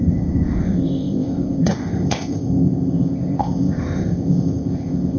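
A metal spoon clicking against a cooking pot three times in quick succession about two seconds in, over a steady low hum.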